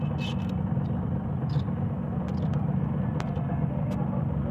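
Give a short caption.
A steady low rumble, with scattered light clicks and scrapes as hands work potting mix around orchids in a clay pot.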